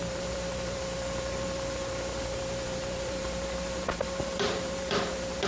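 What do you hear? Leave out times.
Steady faint hum.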